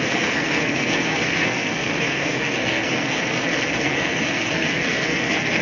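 An engine-driven machine running steadily, an even drone that does not change in pitch or level.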